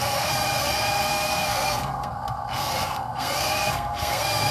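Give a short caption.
Small electric motors and gearboxes of RC model trucks whining steadily under load, the pitch wavering up and down as the trucks strain in deep mud, over a low rumble.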